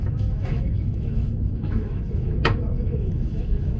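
Store room tone: a steady low hum with faint, indistinct background voices, and one sharp click of merchandise being handled on a shelf about two-thirds of the way through.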